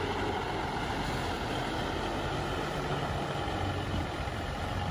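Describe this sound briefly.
Versatile 875 four-wheel-drive tractor's Cummins six-cylinder diesel running steadily as the tractor drives around.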